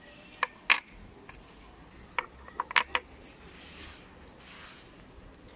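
A few short, sharp clicks and clinks of small metal clip pieces and bolts being handled against the top case's plastic base plate. The loudest comes just over half a second in, and a quick cluster follows around two and a half seconds in.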